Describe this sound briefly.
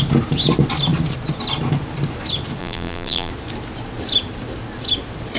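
A dog whines in short, high, repeated whimpers while pawing and nosing a rock around on concrete.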